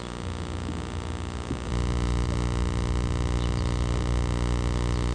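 Steady electrical buzz with hiss, the hum of a poorly grounded audio line rather than anything at the scene. It gets louder about one and a half seconds in.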